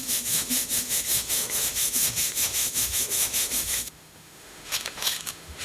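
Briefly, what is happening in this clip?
A rag rubbing over a copper sledge hammer head in short, quiet strokes.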